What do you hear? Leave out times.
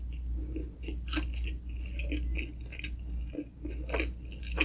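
Close-miked chewing of a mouthful of pepperoni pizza with the mouth closed.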